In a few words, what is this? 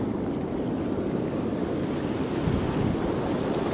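wind and surf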